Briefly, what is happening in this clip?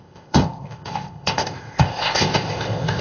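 Metal baking tray scraping and clattering as it is slid along the oven's side runners.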